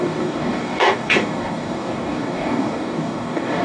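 Two sharp clicks about a third of a second apart, the first louder, over quiet room tone.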